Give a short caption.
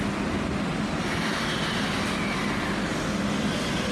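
A two-tone door chime.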